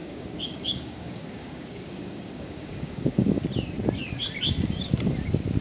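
Small birds chirping: two short chirps about a second in, then a quicker run of chirps in the second half, over a low rumble that is the loudest sound in the second half.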